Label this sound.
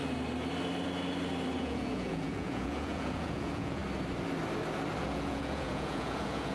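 tractor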